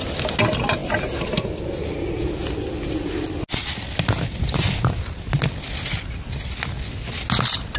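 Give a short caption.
Kitchen knife cutting wild bitter lettuce out at the root among stony soil: scattered small scrapes, clicks and knocks of the blade against stones, grit and stems, with leaves rustling as the plants are pulled.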